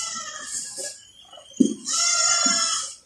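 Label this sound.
marker pen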